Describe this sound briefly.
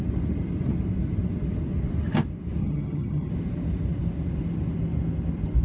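Boeing 737-800 cabin noise while taxiing: the CFM56 engines and airframe give a steady low rumble.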